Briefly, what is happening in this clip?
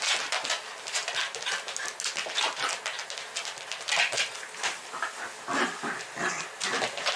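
Miniature dachshund guarding its own mat: it makes short vocal sounds and snaps as the mat is pulled away, mixed with sharp scuffs and knocks.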